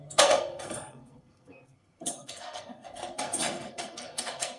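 Clinks and scrapes of metal parts being handled on the back of a satellite dish while the mounting bracket is fitted: one louder clank about half a second in, a short pause, then a run of irregular small clicks.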